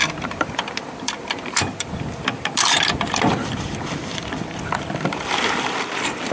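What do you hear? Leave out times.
Clicks and knocks of a scoped bolt-action rifle being handled and readied on a shooting bench.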